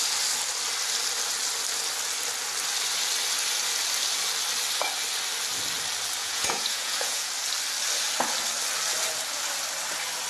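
Khoya frying in ghee on low heat in a non-stick frying pan, a steady sizzle, while a slotted spoon stirs and breaks up the lumps, knocking sharply against the pan a few times in the middle.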